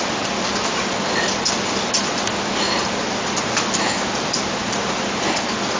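A few faint, irregular light clicks and taps of small makeup containers and tools being handled, over a steady low hiss and hum.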